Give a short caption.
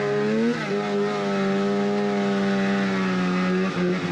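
Two-stroke snowmobile engine running at steady high revs, its pitch dipping and climbing back several times as the throttle is eased and reopened.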